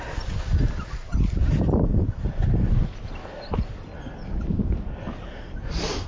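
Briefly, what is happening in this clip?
A hiker's footsteps scuffing and clicking on sandstone.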